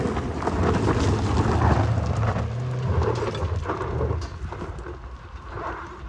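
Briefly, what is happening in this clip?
Jeep Compass driving over off-road terrain with its engine running under load.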